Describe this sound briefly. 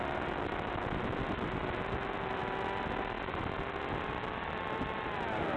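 Motors of a Speck80 micro FPV quadcopter on a 1S lipo whining over a steady hiss.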